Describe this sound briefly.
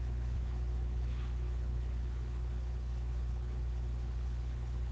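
A steady low hum that does not change, with a faint hiss above it.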